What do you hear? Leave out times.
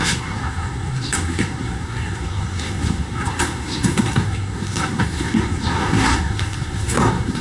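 A utility knife slicing through packing tape and cardboard on a box, heard as scattered scrapes and small crackles.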